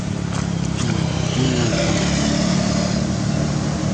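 A motorbike engine running and revving, growing louder over the first second or two, with a few light clicks near the start.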